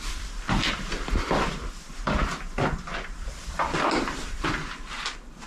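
Footsteps scuffing and crunching on the rocky floor of a narrow cave passage: a series of irregular scrapes and knocks, about one or two a second.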